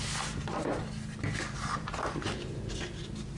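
Scored 65 lb cardstock being folded and creased by hand: a string of short papery rustles and crisp creasing clicks.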